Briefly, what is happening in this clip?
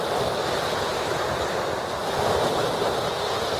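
Sea waves washing, the surf swelling and easing.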